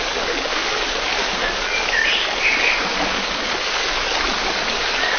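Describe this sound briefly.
A forest river flowing, a steady rush of water, with a few brief bird chirps now and then.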